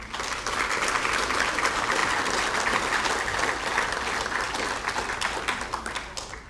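Audience applauding: a crowd's clapping that starts right away, holds steady for about six seconds, then dies away.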